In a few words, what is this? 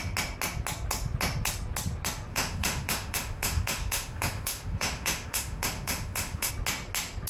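hammer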